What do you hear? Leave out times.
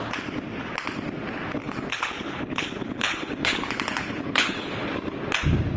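Gunfire.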